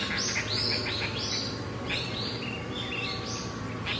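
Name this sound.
birds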